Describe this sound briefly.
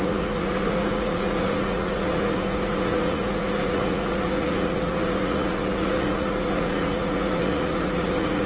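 Bush WMNSN612W washing machine with its drum spinning at a steady speed: an even motor whine over a low hum, with no pauses or changes of direction.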